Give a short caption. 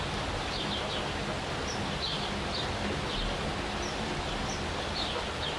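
Steady rain falling on tree leaves, with small birds chirping over it in quick runs of short high notes throughout.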